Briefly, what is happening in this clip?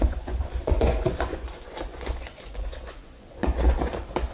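Foil-wrapped Panini Prizm Draft Picks football card packs crinkling and rustling as they are pulled from their cardboard boxes and stacked, with irregular sharper taps and clicks.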